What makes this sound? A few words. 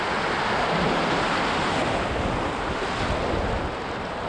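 river rapids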